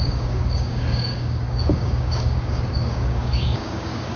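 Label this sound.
insect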